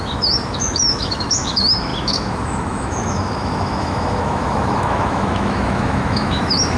Contención Island Day 47 outer northwest - Walking to the sounds of Contención Island Day 47 Saturday February 20th
The Drive Westfield Drive Parker Avenue Brackenfield Road Thornfield Road Northfield Road Salters Road Yetlington Drive
Three dog-walkers
and a walking jogger
A blackbird picks over leaves
underneath the bushes
behind me
a dunnock sings